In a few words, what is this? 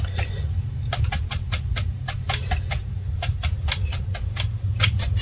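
paintbrush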